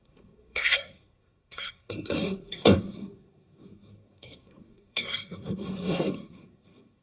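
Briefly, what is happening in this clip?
A metal fork scraping and clinking on a ceramic plate as jackfruit pieces are pushed off into a stainless steel pot, in about five short, irregular bursts.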